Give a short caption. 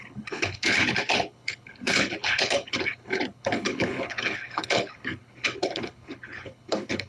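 Small plastic toy train trucks being handled and taken apart with a small screwdriver: irregular clicks and clatter of plastic parts and screws.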